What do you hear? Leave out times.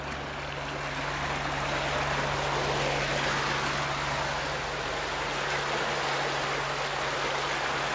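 Sea water rushing and splashing in the wake behind the stern of a 50-foot sailing catamaran under way, with a low steady hum underneath that swells and fades.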